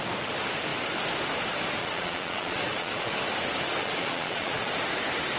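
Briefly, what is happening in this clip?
Steady hiss fills the background, with a few faint clicks of acrylic beads being threaded onto a line.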